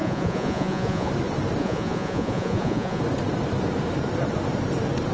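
Steady noise inside an aircraft cockpit on approach: engines and rushing air make a dense, even rumble that holds at one level throughout.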